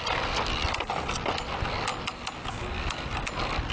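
Two Beyblade Burst spinning tops circling on a plastic stadium floor and striking each other again and again: irregular sharp plastic-and-metal clacks, several a second, over a faint whirr of the spinning tops.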